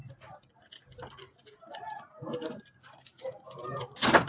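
Handling a wire stripper and electrical wire: scattered small clicks, with a louder, sharper noise about four seconds in.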